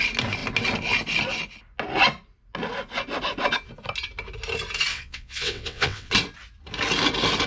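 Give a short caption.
Irregular scraping and rasping strokes of hand tools working aluminium flat bar, with knocks and clinks between them.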